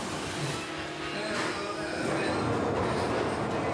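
A stainless-steel sausage rack trolley being moved, its metal frame and casters rattling and rumbling, growing louder a little past halfway.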